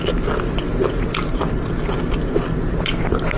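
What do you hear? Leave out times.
Close-up chewing and biting of chewy, spicy beef-skin strips, with many sharp, irregular crunchy clicks throughout.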